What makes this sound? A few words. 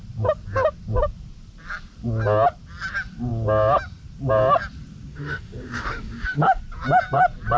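goose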